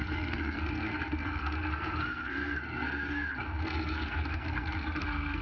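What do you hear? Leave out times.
Crate V8 engine of a dirt late model race car at racing speed, heard from inside the cockpit. It runs loud and steady throughout.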